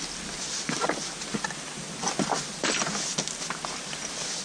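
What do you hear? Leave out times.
Hiking boots stepping over loose rock and scree on a mountain ridge: irregular clicks, knocks and scrapes of shifting stones underfoot.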